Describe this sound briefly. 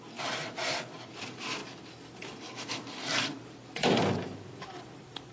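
Hand work at a PVC condensate drain fitting on a furnace cabinet: irregular scraping and rubbing.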